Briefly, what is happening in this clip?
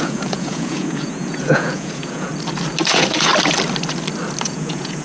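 Handling noises from a channel catfish being unhooked by hand in a landing net: rustling and a few sharp knocks.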